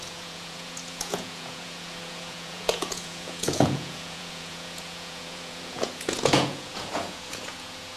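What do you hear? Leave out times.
Cardboard trading-card box being handled and opened on a desk.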